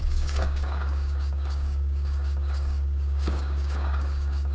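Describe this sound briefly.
A steady low electrical hum, with a few soft knocks and rustles as the cake board is turned by hand on a cake turntable.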